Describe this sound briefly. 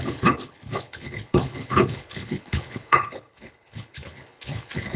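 Stone pestle grinding chillies, shrimp paste and salt into sambal terasi in a stone mortar (cobek and ulekan): a rapid, irregular run of stone-on-stone scrapes and knocks as the mixture is worked to a smooth paste.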